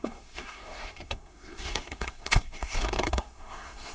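A picture-book page being turned by hand: fingertips and nails tick and scrape on the paper, then a louder rustle of the page lifting and flipping over about two and a half seconds in.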